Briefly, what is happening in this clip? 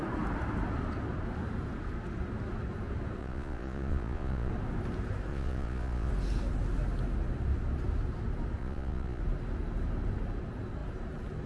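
Downtown street traffic: motor vehicles passing.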